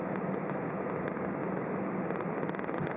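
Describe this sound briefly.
Airbus A320 cabin noise while taxiing.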